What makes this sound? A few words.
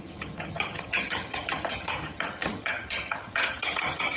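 spoon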